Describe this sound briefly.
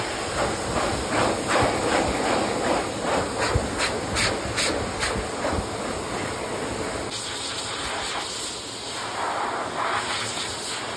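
Pet hair dryer blowing a steady hiss of air over a cat's freshly trimmed coat, with repeated short scratchy strokes of a brush through the fur.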